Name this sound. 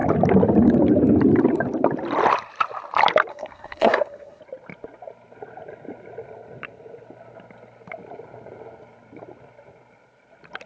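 water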